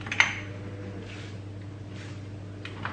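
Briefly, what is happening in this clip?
Kitchen utensil and spice-jar clinks on a countertop.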